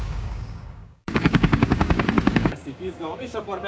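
A fading swish, a brief gap, then about a second and a half of rapid, even helicopter rotor chop, about a dozen pulses a second. A man starts speaking near the end.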